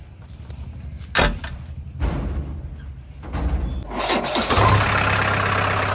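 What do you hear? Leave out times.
JCB 3DX backhoe loader's diesel engine starting after a few scattered knocks.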